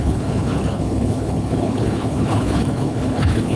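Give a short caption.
Scattered light clicks and knocks from handling and movement, clustered in the first two-thirds, over a steady low hum.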